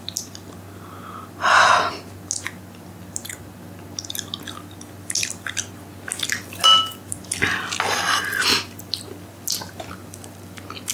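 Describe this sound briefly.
Close-miked eating sounds: wet mouth clicks and smacks as a soft, creamy white food is eaten by the spoonful.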